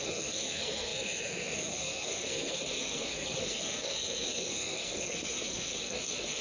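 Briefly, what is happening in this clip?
Steady hiss of the flame melting scrap copper in a melt dish, even and unbroken throughout.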